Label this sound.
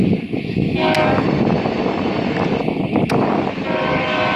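train horn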